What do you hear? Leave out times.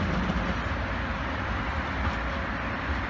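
Class 425 electric multiple unit running away over the station pointwork: a steady rumble of wheels on rail.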